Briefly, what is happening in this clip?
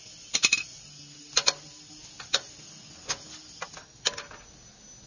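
Hand ratchet clicking in short, uneven strokes as it turns the nut on a truck's tie rod end ball stud, with a few louder metal knocks.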